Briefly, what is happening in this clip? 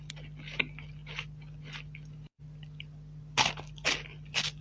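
Close-miked bites and chewing of a crisp cream-filled wafer biscuit, heard as clusters of sharp crunches with softer chewing between them. A steady low hum runs underneath.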